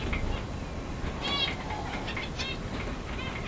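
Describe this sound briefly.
Small birds chirping: short high calls in scattered runs.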